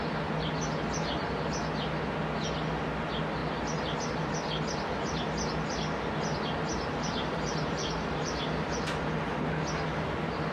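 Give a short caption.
Sparrows chirping continually, a running series of short high chirps, over a steady low background hum.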